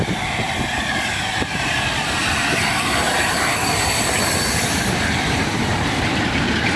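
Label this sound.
steam train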